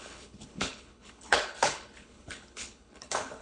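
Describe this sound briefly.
Scissors slitting the packing tape on a cardboard carton and the cardboard flaps being pulled open.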